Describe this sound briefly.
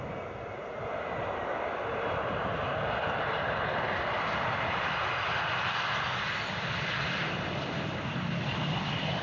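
Bombardier CRJ regional jet's rear-mounted turbofans on landing: a steady jet roar with a high whistling whine.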